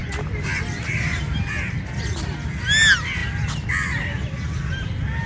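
A crow gives one loud caw about two and a half seconds in, over faint calls of other birds and a steady low hum.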